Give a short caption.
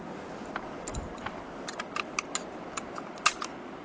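Rifle being reloaded: light, irregular clicks and taps of cartridges being handled and loaded.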